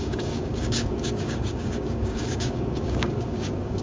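Felt-tip marker writing on paper: faint, irregular scratchy strokes of the tip across the sheet as words are written.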